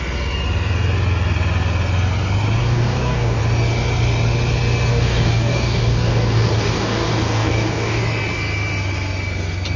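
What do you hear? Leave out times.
Tractor engine running steadily under load while pulling a seed drill across the field.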